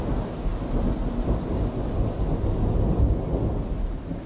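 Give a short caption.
Heavy rain falling steadily through a thunderstorm, with thunder rumbling in several long, low rolls that swell and fade one after another.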